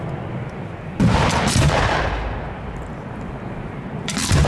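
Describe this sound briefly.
Aerial firework shells bursting overhead.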